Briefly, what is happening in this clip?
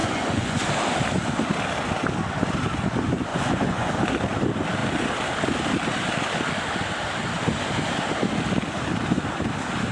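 Steady rushing noise of a distant Boeing 757's jet engines on approach with its gear down, mixed with wind on the microphone.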